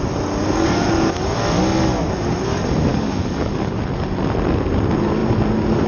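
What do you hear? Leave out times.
Outlaw sprint car's engine at racing speed on a dirt oval, heard from inside the cockpit, its note rising and falling again and again as the driver gets on and off the throttle around the laps.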